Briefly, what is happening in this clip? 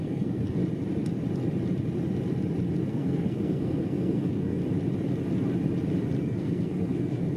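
Steady, even cabin noise of an Embraer ERJ-195LR airliner heard from inside the passenger cabin: a low drone of its turbofan engines and airflow, unchanging throughout.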